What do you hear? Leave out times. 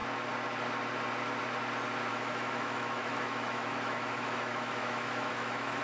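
Metal lathe and live-tooling drill spindle running steadily, a twist drill cutting the lead hole for a cue's joint pin: an even machine hum and whine.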